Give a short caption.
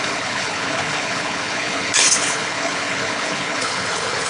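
Fork mashing boiled potatoes in a stainless steel pot, clinking sharply against the metal now and then.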